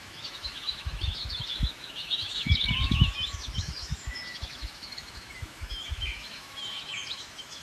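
Several wild birds singing and chirping in quick, overlapping phrases, with irregular low thuds that are loudest about two and a half seconds in.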